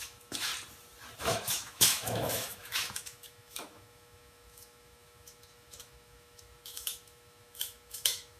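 Scattered crackles, rustles and light scrapes of vinyl film and its backing being handled and pressed by hand onto a motorcycle's side panel. The handling is busiest and loudest about one to two seconds in, with a few more short scrapes near the end.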